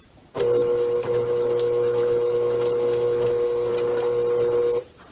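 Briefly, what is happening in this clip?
Brother PQ1500SL straight-stitch sewing machine running at a steady speed, stitching through a quilt in free-motion quilting.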